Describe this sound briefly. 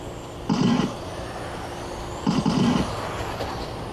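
Electric radio-controlled touring cars racing on the track: faint, high whines that rise in pitch as the cars accelerate, over a steady low hum.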